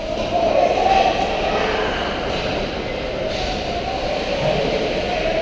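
Steady rumbling noise of an indoor ice hockey rink during play, picked up through the glass behind the net, with faint voices in it.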